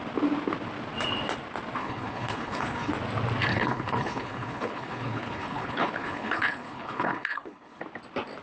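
Close-miked crunching and chewing of dry clay pieces bitten from a clay pot: many sharp, irregular crackles and snaps, with a short quieter spell near the end.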